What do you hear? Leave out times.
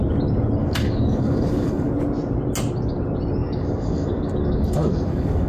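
Steady low background rumble with a few sharp clicks and taps, from handling the scooter between start attempts.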